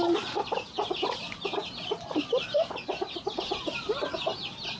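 Backyard chickens clucking softly in short, irregular notes, several a second, over a continuous high peeping of chicks.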